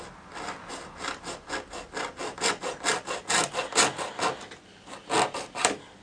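A small hand saw cutting a strip of styrene plastic held in a vise, in quick back-and-forth strokes of about four to five a second. It pauses briefly about four and a half seconds in, gives two more strokes, then stops as the strip is cut through.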